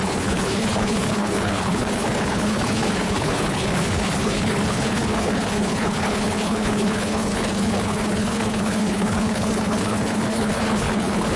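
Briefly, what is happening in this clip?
Multirotor drone's motors and propellers running close to the on-board microphone: a loud, steady buzzing hum over a rush of air, its pitch shifting only slightly as the drone hovers and drifts.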